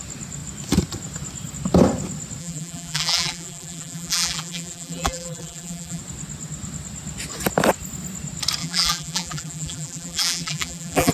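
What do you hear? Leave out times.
Irregular clicks and knocks of a plastic toy robot and its cardboard box being handled.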